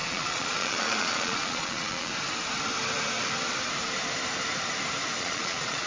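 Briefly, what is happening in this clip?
A 2007 Hoover WindTunnel Twin Chamber bagless upright vacuum with a Maytag motor running steadily with a constant hum. Its rushing sound swells and eases as it is pushed back and forth over a rug.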